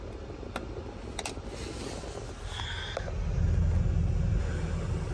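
Low steady rumble inside an SUV's cabin, growing louder about three and a half seconds in, with a few light clicks and a brief high tone about two and a half seconds in.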